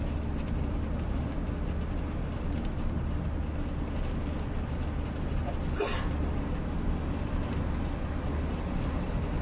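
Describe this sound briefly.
Steady low rumble of a vehicle's engine and tyres on the road, heard from inside the cabin while driving at speed.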